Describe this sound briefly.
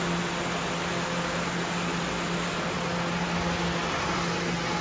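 An R211A subway car standing at the platform with its doors open, giving a steady hum with a constant low tone over an even wash of noise.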